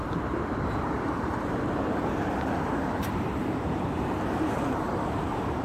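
Steady downtown traffic noise: a continuous low rumble of vehicles on the surrounding streets, with a brief click about three seconds in.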